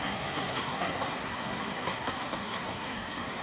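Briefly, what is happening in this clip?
Chu-Kuang Express train, two electric locomotives hauling passenger coaches, passing at speed.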